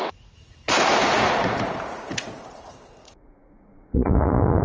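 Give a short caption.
A 600 Nitro Express cartridge going off outside a gun, set off by a pull cord.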